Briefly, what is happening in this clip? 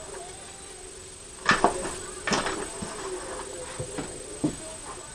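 Cardboard box of scrap wire being rummaged through, with a few knocks and rustles.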